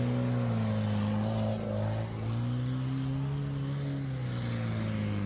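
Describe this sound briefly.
Off-road jeep's engine revving hard under load as it climbs and accelerates over rough dirt.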